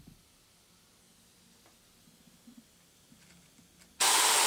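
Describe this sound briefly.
Venturi compressed-air cleaning gun running in vacuum mode, sucking up grit.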